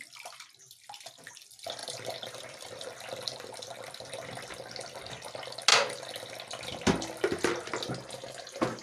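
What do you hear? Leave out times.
Kitchen tap running into a pot of beans while hands swish and rub them in the water.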